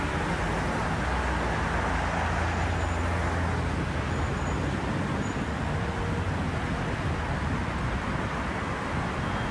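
City street traffic: cars driving past on a wide road, a steady wash of tyre and engine noise, with a deeper engine rumble swelling between about one and four seconds in.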